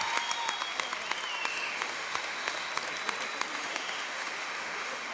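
Audience applauding: many hands clapping, easing off slightly near the end.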